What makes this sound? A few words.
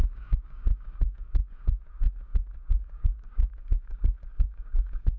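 footsteps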